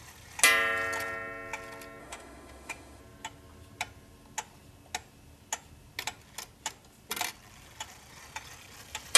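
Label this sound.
wall clock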